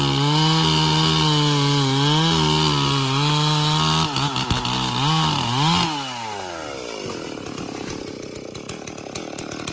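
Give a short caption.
Stihl MS 440 two-stroke chainsaw running at full throttle through the trunk of a large tree, its engine note repeatedly dipping and recovering as the chain bites into the wood.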